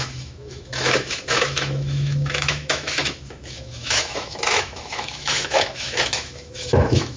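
Scissors cutting a paper sewing pattern: a run of irregular snips and paper rustles.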